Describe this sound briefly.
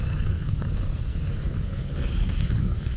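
Insects droning steadily in a high-pitched chorus, over a low rumble, with scattered rustles and clicks.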